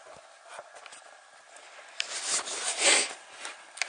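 Handling noise and fabric rustling as a handheld camera is moved around while lying in bedding, with a few small clicks and two louder rustles about two and three seconds in.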